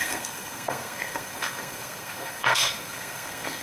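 Sounds of someone eating spaghetti: sparse, short clicks and smacks from the mouth and from a fork against the bowl, the loudest a sharp click about two-thirds of the way through.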